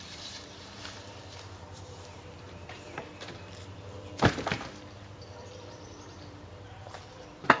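Wooden poles knocking against wood or the ground: a sharp double knock about four seconds in and another single knock about three seconds later.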